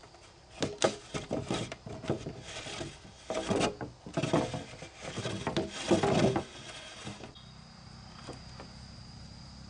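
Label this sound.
insects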